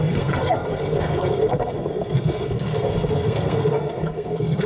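Aquarium water churning and bubbling, a steady rushing noise with small scattered clicks.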